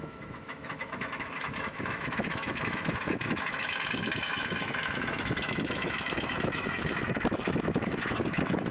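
Small boat's engine running, getting louder from about two seconds in as it motors, with a steady whine over the churning.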